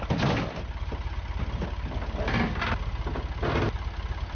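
A tractor front-end loader's engine runs steadily with an even low pulse while the loader lifts a stripped car body shell on its bucket. Three louder bursts of noise rise above the engine, about half a second in, at two and a half seconds and near the end.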